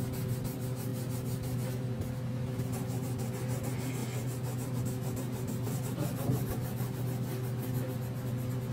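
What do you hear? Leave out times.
Orange crayon scratching on paper in quick back-and-forth shading strokes, faint, over a low steady hum.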